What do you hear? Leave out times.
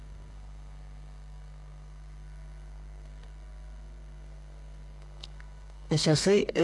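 Steady electrical mains hum with a ladder of evenly spaced overtones, picked up in the recording chain and running unchanged under the pauses in the narration.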